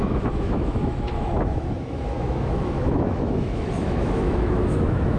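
Wind rushing over an onboard camera's microphone as a Funtime Tornado ride vehicle swings and flips, heard as a steady low rumble.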